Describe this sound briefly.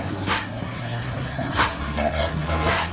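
Ex-London Underground Standard tube stock electric train (Isle of Wight Class 485/486) running.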